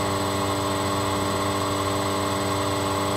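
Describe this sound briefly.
Steady electrical hum made of several low tones, with a thin high whine above it, unchanging throughout: the recording's own background noise, with no speech.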